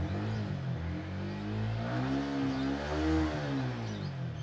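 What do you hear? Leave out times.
Yamaha R15 V3's 155 cc single-cylinder engine revved lightly: a few short throttle blips.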